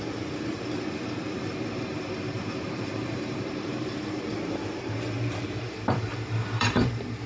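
A steady low appliance hum, then sharp clinks of dishes near the end: one knock and then a quick pair.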